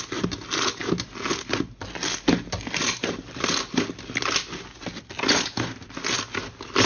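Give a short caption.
Slime being stretched, kneaded and pressed by hand.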